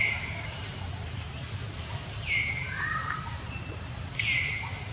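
Three short high-pitched animal calls about two seconds apart, each sliding down in pitch and then levelling off. Over the first two-thirds a fast, steady high ticking runs at about six a second, then stops.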